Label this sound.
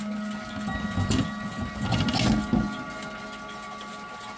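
clock handling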